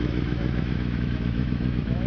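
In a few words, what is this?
motorcycle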